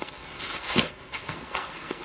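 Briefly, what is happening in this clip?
Fabric rustling and scuffing as a pillow form is pushed into an envelope-style pillow cover, with a few short brushes and knocks.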